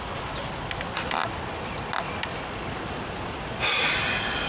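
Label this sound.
handling noise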